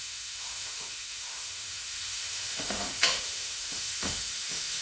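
Chopped onion and baby cuttlefish sizzling in olive oil in an aluminium frying pan over turned-up heat, stirred with a wooden spoon. A steady hiss runs throughout, and from about three seconds in the spoon knocks and scrapes against the pan a few times.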